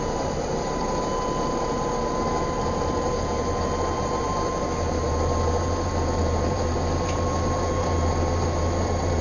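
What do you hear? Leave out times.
Log loader's diesel engine and hydraulic system working as the raised cab is lowered.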